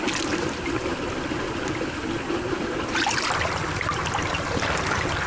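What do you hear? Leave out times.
Water sloshing and splashing in a shallow stream as someone wades and gropes in the water with their hands.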